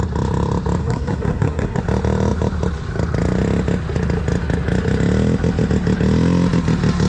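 Snowmobile engine running at low speed, its revs rising and falling a few times in the second half.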